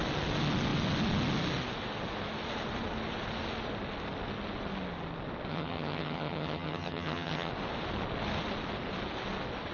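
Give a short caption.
Steady rush of airflow over the microphone of a camera riding on a Trainstar Exchange RC plane in flight, with the plane's brushless electric motor and propeller humming at a steady pitch underneath.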